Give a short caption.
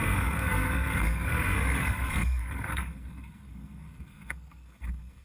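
Suzuki GSX-R 600 sport bike's inline-four engine heard on board, running at a low steady speed.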